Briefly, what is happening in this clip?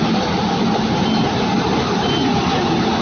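Steady rumbling running noise of a train moving along the tracks.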